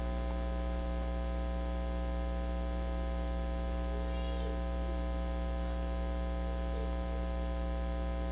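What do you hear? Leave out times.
Steady low-level electrical mains hum with a buzzy stack of overtones, unchanging throughout.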